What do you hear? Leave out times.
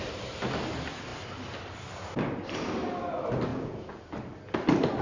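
Kick scooters and a BMX bike riding skatepark ramps: a steady rolling hiss of wheels with sharp clattering impacts.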